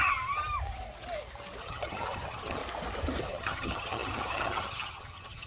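Shallow pool water sloshing and splashing as people wade through it, a steady watery wash, with a brief voice call just after the start.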